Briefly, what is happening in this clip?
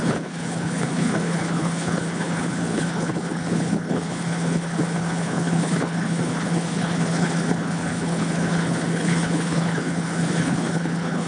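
Motorboat engine running at a steady pitch while towing a parasail on its line, with wind buffeting the microphone.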